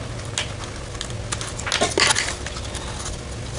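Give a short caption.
Clear packing tape being handled, pressed onto a foam mold and slit with a hobby knife: soft crinkling and scattered short sharp clicks.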